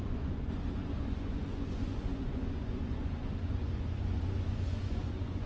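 A sportfishing boat's engines running steadily, a low, even drone while the propellers churn the water.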